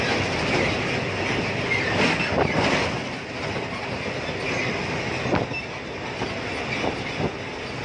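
Steady road and engine noise inside a diesel truck's cab rolling across a concrete bridge. A few sharp knocks and rattles come through: about two and a half seconds in, about five and a half seconds in, and twice near the end.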